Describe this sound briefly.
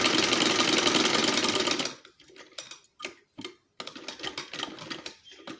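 Sewing machine running fast and steady, its needle stitching a seam through layered cotton fabric.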